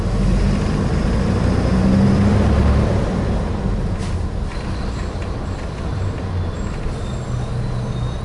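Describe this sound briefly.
Mercedes-Benz O500M city bus's diesel engine heard from inside the bus.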